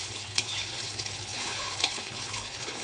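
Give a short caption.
A metal spatula stirs and scrapes cooked rice in a white-lined frying pan over a steady frying sizzle. The spatula gives several sharp clicks and knocks against the pan, and a low steady hum runs underneath.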